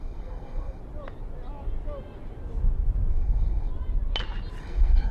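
A single sharp crack of a bat hitting a pitched baseball about four and a half seconds in, sending a hard line drive toward first base. Faint shouts from players on the field come before it.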